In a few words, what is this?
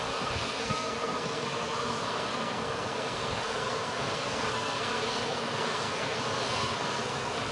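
jet engine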